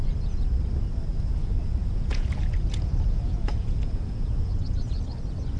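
Steady low rumble of wind on the microphone at the lake edge. Between about two and four seconds in come a few short, sharp splashes from a carp being handled in a landing net in the shallow water.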